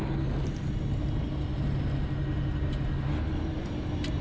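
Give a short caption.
Semi truck's diesel engine heard from inside the cab while driving and working through the gears.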